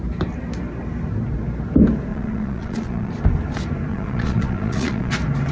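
A sharp thump about one and a half seconds in and a smaller one about a second and a half later as bare feet and knees come down on a yoga mat over a wooden floor, with a few faint clicks and rustles and a faint steady hum underneath.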